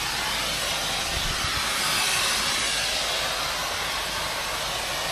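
Pressure-washer wand spraying water onto a pool deck, a steady hiss.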